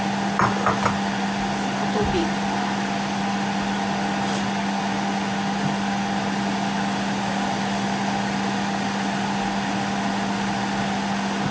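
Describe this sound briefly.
Steady motor hum of a kitchen fan, with a few sharp clicks.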